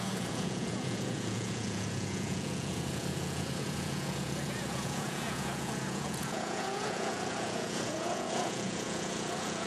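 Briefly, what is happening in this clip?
Drift cars' engines revving hard, the pitch sweeping up and down again and again as the cars slide through the course, with tyres squealing under wheelspin.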